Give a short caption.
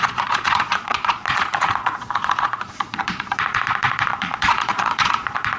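Fast, continuous typing on a Keychron mechanical keyboard fitted with lubed linear switches: a steady stream of muted clacks, made mostly as each key bottoms out against the frame rather than by the switch itself.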